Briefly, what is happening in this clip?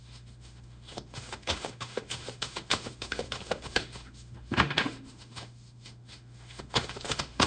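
A deck of tarot cards being shuffled by hand.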